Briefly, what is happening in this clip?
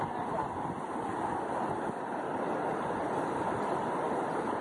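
Muddy floodwater rushing across and over a road after heavy rain, a steady, unbroken noise of flowing water.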